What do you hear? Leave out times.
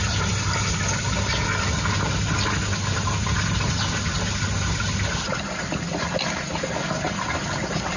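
Open wood fire crackling, a steady hiss with scattered small pops, under bamboo cooking tubes.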